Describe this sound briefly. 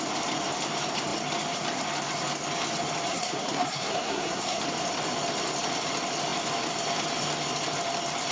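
Vibrating discharge bed of a grape-unloading trailer running: a steady, rapid mechanical rattle with a constant hum under it, shaking whole grape bunches off the stainless-steel bed into a hopper.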